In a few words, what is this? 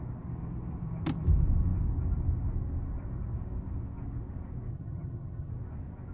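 water bottle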